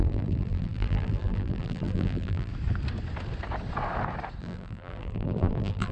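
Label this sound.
mountain bike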